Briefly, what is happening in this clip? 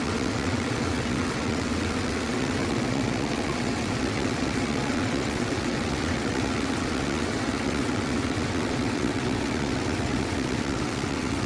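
Heavy rain splashing down onto standing water: a dense, steady hiss. A steady low hum of some motor or engine runs underneath.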